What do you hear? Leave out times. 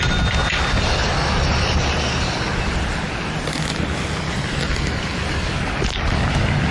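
Baitcasting rod and reel being cast and reeled in.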